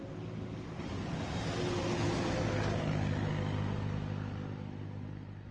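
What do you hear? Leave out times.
A car driving by.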